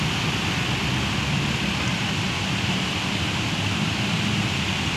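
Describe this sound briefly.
Steady, even noise of traffic passing through shallow flood water on a city road.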